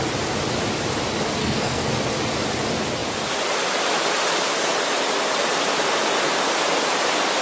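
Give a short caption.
Rushing water of a forest stream and a small waterfall: a steady, noisy rush that jumps in level and tone several times across the stretch.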